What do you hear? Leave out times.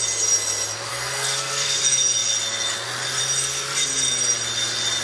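Angle grinder with a dust shroud grinding a concrete floor. Its motor whine rises and falls in pitch as it is pressed down and moved along, over a steady hum from the vacuum cleaner drawing dust through the shroud.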